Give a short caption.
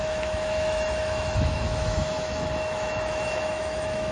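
Embraer 170 jet airliner on the apron during pushback, giving a steady high whine over a low rumble.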